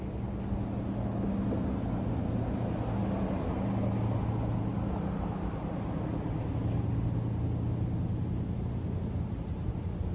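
A steady low hum and rumble of a running vehicle engine, swelling and easing slightly.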